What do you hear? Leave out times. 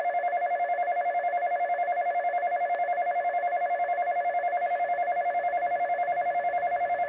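Nishitetsu station platform passing bell, an electric bell warning that a train will pass through without stopping, ringing rapidly and without a break.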